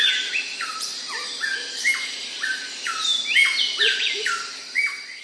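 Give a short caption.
Rainforest ambience: a bird sings close by in runs of quick, falling whistled notes, with other birds replying in the distance, over a steady high insect drone.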